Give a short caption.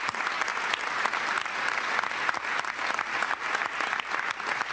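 Large audience applauding: dense, steady clapping that holds at one level throughout.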